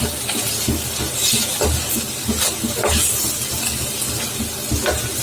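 Spoonfuls of chana and urad dal kofta batter sizzling as they fry in hot oil in a kadhai, with a few short scrapes and taps of a wooden spatula turning them in the pan.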